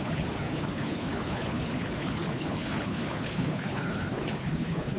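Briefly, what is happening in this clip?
Steady wind buffeting the microphone, mixed with the wash of the sea against a rocky shore.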